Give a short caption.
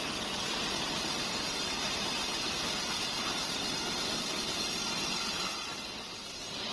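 Large band saw mill running and cutting through trembesi (rain tree) wood, with its stationary engine running alongside, making a loud, steady noise.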